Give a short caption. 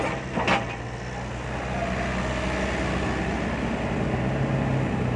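Kobelco SK50P mini excavator's diesel engine running steadily while the arm and bucket work.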